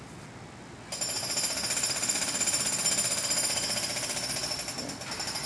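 Rapid mechanical hammering from a power tool, with a high-pitched ringing, starts about half a second in and dies away near the end.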